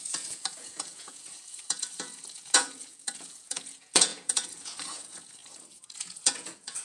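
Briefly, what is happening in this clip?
Spaghetti in Alfredo sauce being stirred in a stainless steel pot, the utensil scraping and clinking against the pot over the faint sizzle of the sauce cooking.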